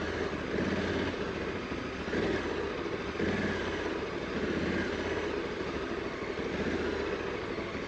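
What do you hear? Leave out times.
Honda CRF1100L Africa Twin DCT's 1084 cc parallel-twin engine riding off-road.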